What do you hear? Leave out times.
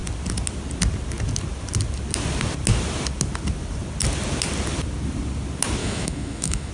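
Steel lock pick clicking and scraping against the pin stack of a brass Guard padlock held under tension: many irregular sharp clicks, some in quick clusters, with a few brief rasps.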